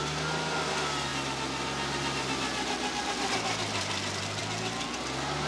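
Compact tractor engine driving a PTO stump grinder, its cutter wheel chewing into a stump. The engine note drops about three seconds in as the wheel bites, then climbs back near the end.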